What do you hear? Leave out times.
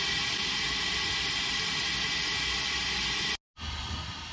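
Narrow-gauge George England tank engine giving off a steady hiss of steam.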